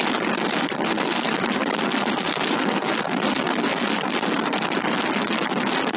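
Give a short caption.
Loud, steady wind rushing over the microphone of a camera held out of a moving vehicle, mixed with the vehicle's road noise.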